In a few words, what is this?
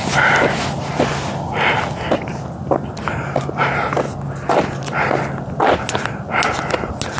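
footsteps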